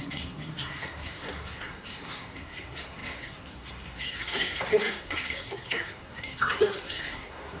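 Liquid sloshing in a glass conical flask swirled by hand, mixing used engine oil with solvent and precipitator so they react. A few short knocks, the last and loudest near the end, as the glass meets the table.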